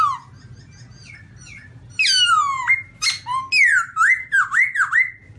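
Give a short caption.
Black-throated laughingthrush (Garrulax chinensis) singing loud, clear whistles.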